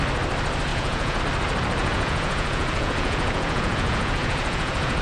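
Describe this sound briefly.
Robinson R44 helicopter in flight, its rotor and piston engine running steadily, heard inside the cockpit as an even drone.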